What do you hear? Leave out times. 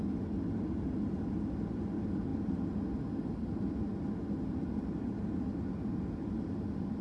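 Cabin noise of a Boeing 737-900 rolling on the ground after landing.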